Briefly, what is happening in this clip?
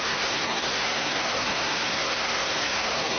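Twin jet engines of an F/A-18 fighter running at full power on a carrier's steam catapult, a loud steady roar.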